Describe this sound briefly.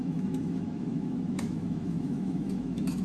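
Steady low machine drone, with scattered light clinks of metal bowls and utensils on the counter.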